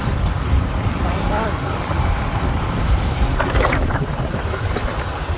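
Wind buffeting the microphone on a moving two-wheeler, a steady low rumble mixed with road noise.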